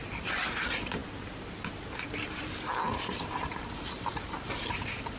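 Pages of a photobook being turned and handled: short paper rustles and light taps, loudest about half a second to a second in and again about three seconds in.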